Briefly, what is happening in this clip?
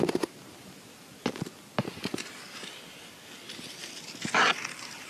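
Scattered light taps and clicks of a stylus on a tablet screen.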